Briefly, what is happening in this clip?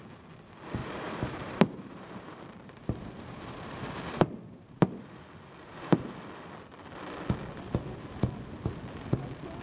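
Aerial firework shells bursting in a display: sharp booms at irregular intervals, some in quick clusters, over a rushing, crackling noise that swells and fades between them.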